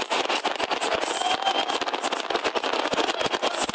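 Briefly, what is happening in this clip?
Aerial fireworks bursting in a dense, continuous run of cracks and bangs, over the noise of a large crowd.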